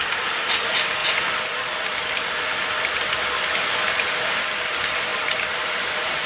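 HO-scale model freight train rolling past, its small metal wheels on the track making a steady rush with fast, irregular clicking. A faint steady hum runs underneath.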